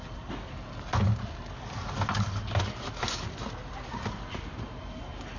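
A single thump about a second in, then a string of lighter knocks and clunks as boxes are handled and moved around on the bottom shelf of a glass display case.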